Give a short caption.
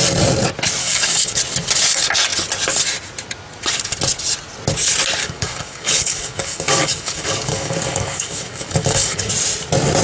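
Blue origami paper being folded and creased by hand, rustling and crinkling in irregular short bursts.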